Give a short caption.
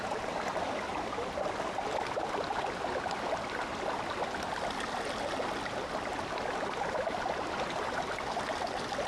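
Shallow, clear creek running steadily over rocks and cobbles: an even babble of moving water.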